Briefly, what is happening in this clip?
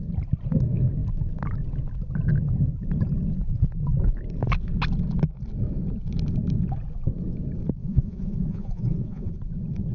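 Sound recorded underwater through a camera's waterproof housing: a steady muffled low rumble of water moving around the camera, with scattered faint clicks and taps.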